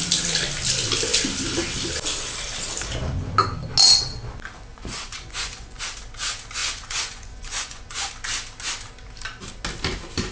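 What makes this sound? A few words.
water tap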